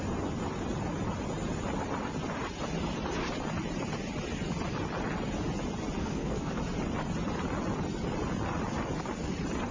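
Storm noise from a cyclone: wind buffeting the microphone over heavy rain and rushing floodwater, a loud, steady, unbroken rush.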